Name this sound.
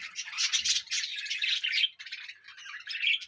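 birds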